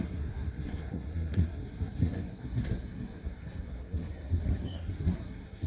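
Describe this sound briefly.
Articulated tram rolling slowly along the loop track.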